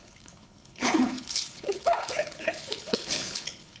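A woman's short wordless vocal sounds, a run of brief pitched cries that rise and fall for about two and a half seconds, starting about a second in. A few sharp crinkles of plastic film sound among them.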